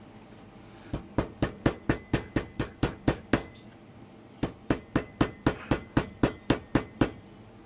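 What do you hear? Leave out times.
Metal meat mallet with a ridged head pounding beef on a plastic cutting board.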